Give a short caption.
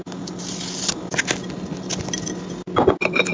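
Hands handling plastic organiser bins and glass bottles.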